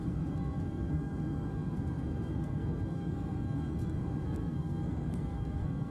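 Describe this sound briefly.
Steady cabin noise of a Boeing 747SP on approach with flaps extended: the engines and the airflow over the wing make an even low rumble.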